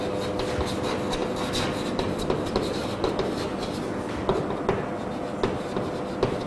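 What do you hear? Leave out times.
Chalk writing on a blackboard: faint scratching strokes with irregular small taps as the chalk meets the board.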